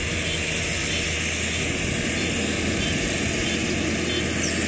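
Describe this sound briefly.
Rice combine harvester running steadily as it cuts and threshes standing rice, a continuous engine drone with machinery noise over it.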